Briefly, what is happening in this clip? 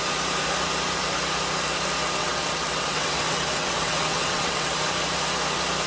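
Lucas swingblade sawmill running steadily, its engine-driven circular blade being pushed through the log on a slabbing cut.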